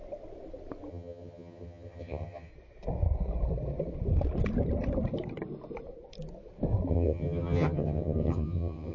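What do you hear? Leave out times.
Scuba regulator breathing heard underwater.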